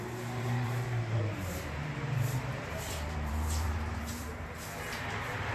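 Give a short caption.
Swishing strokes of a long straw broom sweeping a dusty concrete floor, under people talking.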